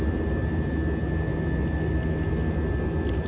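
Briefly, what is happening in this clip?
Airbus A320-232's IAE V2500 jet engines heard from inside the cabin, running steadily: a deep even rumble with a thin, steady high whine over it.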